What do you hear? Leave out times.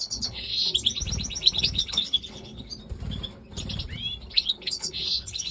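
Major goldfinches twittering and singing.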